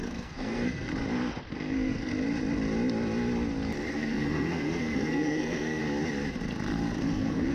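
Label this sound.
dirt bike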